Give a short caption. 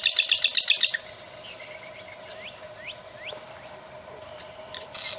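Marsh wren singing.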